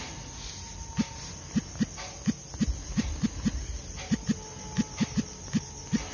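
A run of faint, uneven clicks or taps, roughly three a second, starting about a second in and stopping near the end, over a faint steady high-pitched electrical whine.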